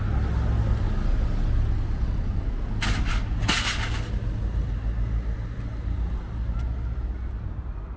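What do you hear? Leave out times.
City street traffic.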